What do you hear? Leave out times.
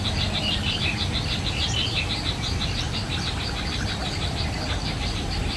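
Forest ambience: a steady, fast-pulsing insect trill, dropping out briefly a few times, with short falling bird chirps over it now and then and a low rumble underneath.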